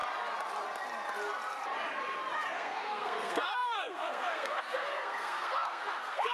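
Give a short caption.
Rugby crowd in a stadium stand shouting and cheering, many voices overlapping with short calls that rise and fall in pitch.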